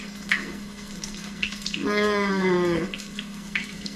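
Battered grouper frying in hot oil in a skillet: a steady sizzle with scattered crackling pops. About two seconds in, a woman's drawn-out 'mmm' of enjoyment while eating, falling in pitch, lasting about a second.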